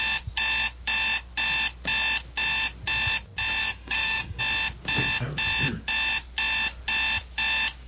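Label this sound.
alarm clock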